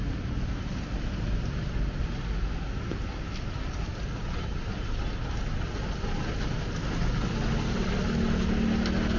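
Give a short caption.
City street traffic on a wet road: car engines running and passing, with a steady hiss.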